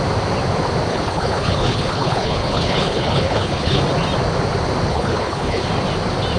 南坑一號橋, 埔里鎮成功里 - Birds and Chicken sounds
early morning, Birdsong, Chicken sounds
Zoom H2n MS+XY